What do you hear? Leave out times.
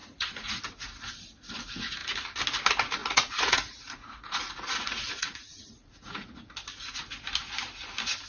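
A square sheet of origami paper being folded and creased by hand as its folds are reversed: irregular crackling and rustling of stiff paper, in short bursts with brief pauses.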